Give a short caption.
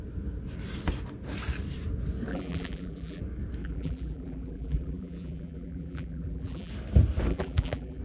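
A nylon pop-up cat tunnel rustling and crinkling as a cat moves about inside it, in scattered irregular crinkles.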